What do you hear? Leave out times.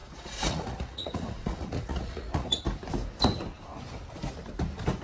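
Boxing gloves thudding in close-range sparring: irregular hits and scuffling.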